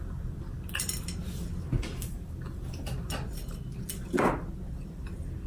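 Light clicks and taps of fingers and toast on a plate as pieces of bread are picked up by hand, with one sharp, louder knock nearly four and a half seconds in.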